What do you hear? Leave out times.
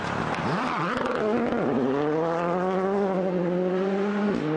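Rally cars at full throttle, one after another, the engine note climbing through each gear and dropping sharply at every gear change. Three runs are heard.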